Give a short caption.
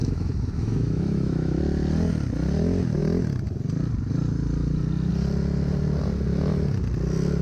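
Enduro motorcycle engines running as two dirt bikes ride together. The nearer engine pulls up through the gears, rising and falling in pitch.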